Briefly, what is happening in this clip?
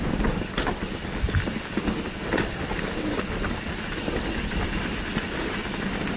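Mountain bike riding down a rocky downhill trail: a steady rattling rumble from the tyres and bike, broken by irregular sharp knocks and clacks as it hits rocks.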